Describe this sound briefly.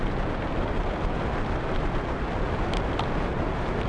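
Wind buffeting the microphone of a handlebar-mounted camera, with tyre rumble, as a bicycle rolls fast downhill.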